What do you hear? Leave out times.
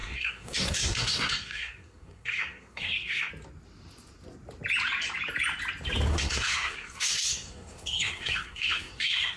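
A flock of budgerigars chattering with quick, scratchy chirps and warbles, broken several times by short bursts of wing-flapping as birds fly between perches.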